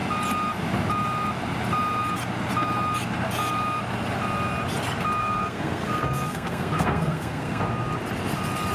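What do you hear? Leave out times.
Back-up alarm beeping steadily at one high pitch over the constant diesel drone of a Liebherr 946 crawler excavator working, with a few scattered knocks.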